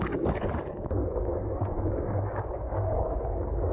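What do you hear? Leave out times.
Whitewater and spray rushing over a stand-up paddleboard and its nose-mounted camera while it rides a wave, with wind buffeting the microphone.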